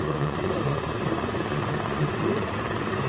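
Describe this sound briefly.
Swiss Air Force Puma helicopter flying low along the mountainside, its rotor and turbines running steadily with a constant low hum.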